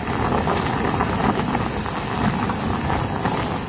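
Pot of instant ramyeon noodles boiling on a portable gas burner: a faint, steady bubbling and crackle of the broth.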